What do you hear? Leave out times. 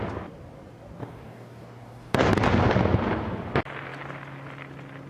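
Aerial firework shells bursting.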